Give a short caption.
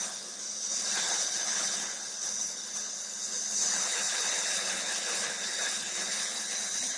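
Dental suction tip hissing steadily, with a faint high whistle, while the assistant holds it in the patient's mouth.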